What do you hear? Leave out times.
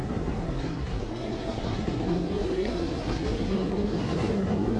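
Suzuki GSX-R1000 inline-four engine running steadily at highway speed, with wind rushing past the rider.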